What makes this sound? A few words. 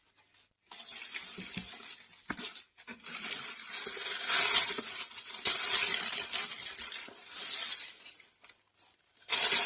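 packaging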